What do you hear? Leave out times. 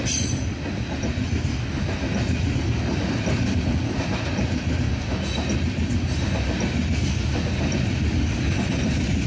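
Freight train coal cars rolling past.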